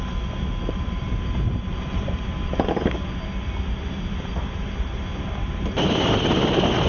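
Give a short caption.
Helicopter noise from a Navy Sea Hawk hovering low over a ship's flight deck, mixed with wind on the microphone. The sound changes abruptly several times as shots are cut together.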